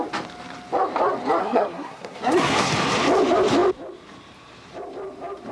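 Police dog barking repeatedly, loudest for about a second and a half in the middle.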